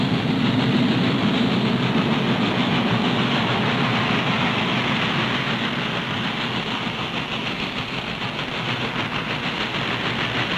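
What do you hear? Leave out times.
Norfolk & Western Y6b 2-8-8-2 articulated steam locomotive working a freight train.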